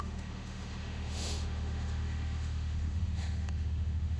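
A steady low engine rumble that takes on a fast pulsing beat about three seconds in, with a brief hiss about one and a half seconds in.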